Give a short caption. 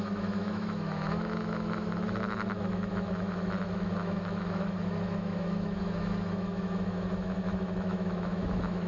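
X450 multirotor drone's electric motors and propellers heard from its onboard camera as it lifts off and climbs.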